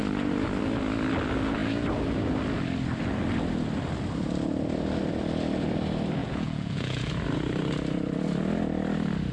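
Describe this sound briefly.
Single-cylinder four-stroke dirt bike engine, a Yamaha YZ450F, under way on a gravel trail, its revs rising and falling over and over as the rider works the throttle.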